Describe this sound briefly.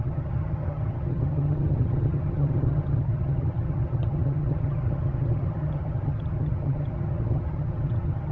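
Steady low outdoor rumble with slow swells in level and no distinct events, strongest in the bass.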